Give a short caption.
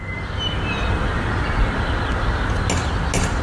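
A cat knocking a front-door knocker with its paw.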